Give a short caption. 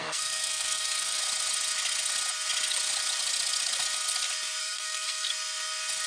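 Handsaw cutting through a log in steady strokes.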